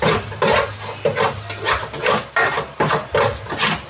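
A metal spatula scraping and stirring garlic frying in oil in an aluminium pot. Repeated strokes come a couple of times a second, with a few sharper metal clinks against the pot.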